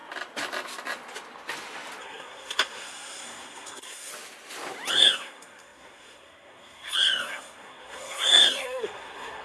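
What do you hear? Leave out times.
Newborn grey kitten mewing.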